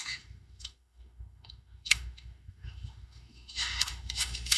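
Small plastic clicks and handling noise as gloved hands fit a flat ribbon cable into its connector on a laptop motherboard: a few scattered clicks at first, then a busier stretch of rustling and clicking from about four seconds in.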